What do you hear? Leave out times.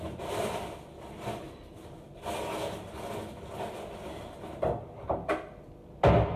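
A gold foil snack wrapper crinkling and rustling as it is handled and opened, among scattered clicks and knocks.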